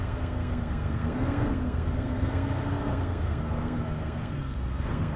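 Ski-Doo snowmobile engine running steadily under way, its pitch wavering a little, over a broad rush of track and wind noise.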